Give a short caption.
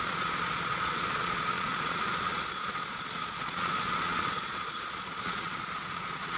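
Large stationary band saw running and cutting an old reclaimed wooden plank.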